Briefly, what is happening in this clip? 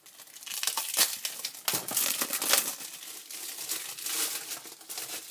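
Plastic shrink-wrap being torn and peeled off a DVD case, crinkling and crackling in two long stretches with quieter handling between.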